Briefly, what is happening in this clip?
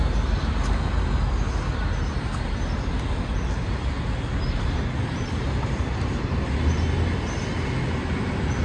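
Outdoor city street ambience: a steady low rumble with a few short, faint, high chirps.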